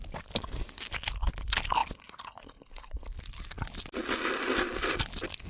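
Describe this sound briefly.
Close-up mukbang eating sounds of noodles.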